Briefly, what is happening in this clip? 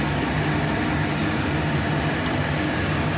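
A steady mechanical hum, with soft wet squelching as brown bread slices are worked through thick gram-flour batter by hand.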